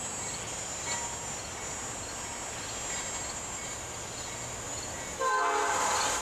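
Distant train horn sounding one blast of about a second near the end, over a faint steady background with a thin high hiss.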